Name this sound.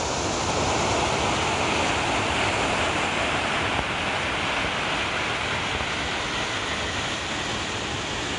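waterfall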